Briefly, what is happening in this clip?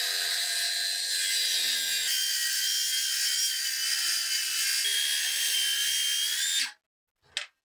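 Cordless circular saw spinning up and cutting through a wooden board along a straight-edge guide.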